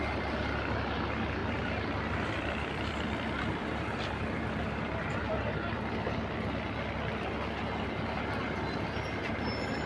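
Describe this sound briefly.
Railway locomotive running as it moves slowly past at close range: a steady low hum over a constant dense noise, holding the same level throughout.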